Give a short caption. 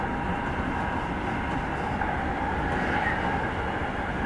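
Running sound of a Kintetsu 30000-series Vista Car motor car at speed, heard inside the carriage: a steady rumble of wheels and running gear with a steady whine.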